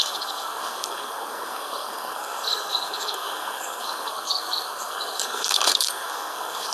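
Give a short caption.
Grey-headed woodpecker pecking at a fat ball on a feeder.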